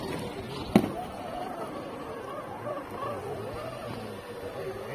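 Two sharp knocks about a second apart, the second louder, followed by faint background voices.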